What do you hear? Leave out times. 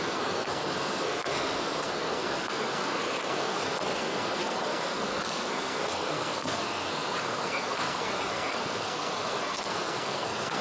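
Steady hiss of forest background, with sharp irregular clicks and snaps at about walking pace: footsteps on dry leaf litter and twigs.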